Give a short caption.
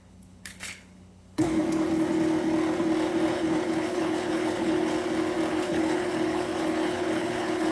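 A few light clicks.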